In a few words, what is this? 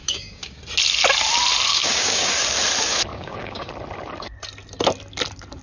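pouring water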